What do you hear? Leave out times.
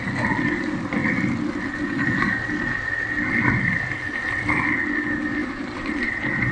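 A wooden spoon stirring diced vegetables in an enamelled cast-iron pot, with soft scraping and a few light knocks against the pot, over a steady high-pitched hiss.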